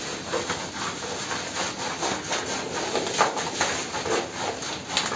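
Hands scrubbing shampoo lather into a wet boxer dog's short coat: an uneven run of soft rubbing strokes.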